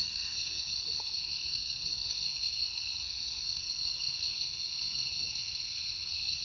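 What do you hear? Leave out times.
Steady chorus of insects: several high-pitched trills ringing together without a break, the lowest one pulsing slightly. A faint low rumble lies beneath.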